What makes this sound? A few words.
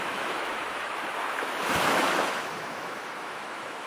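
ocean waves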